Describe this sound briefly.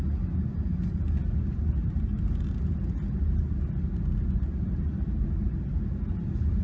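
Steady low rumble of workshop background noise.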